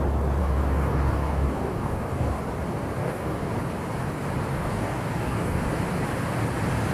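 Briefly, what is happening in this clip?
Steady rushing roar of a large waterfall and whitewater river.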